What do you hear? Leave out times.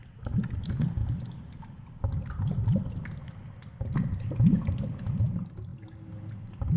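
Muffled underwater noise picked up by a camera in its housing hanging on a fishing line on the seabed.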